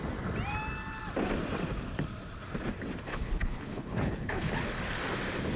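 Wind buffeting the microphone and water rushing and splashing against a windsurf board under sail, with a short pitched cry about half a second in.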